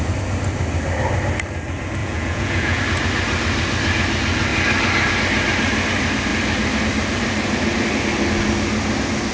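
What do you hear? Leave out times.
Amtrak Superliner passenger cars rolling past, their wheels running on the rails.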